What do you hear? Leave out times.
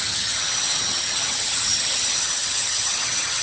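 High-speed dental handpiece with a bur running, a steady high whine with hiss.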